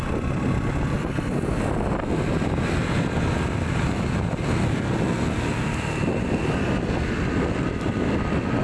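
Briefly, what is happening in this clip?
Wind buffeting the microphone: a steady, loud low rumble with hiss.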